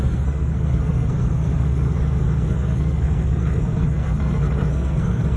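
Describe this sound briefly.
Radial piston aircraft engine running steadily as the propeller plane taxis, heard from inside the cabin: a loud, unbroken, deep drone.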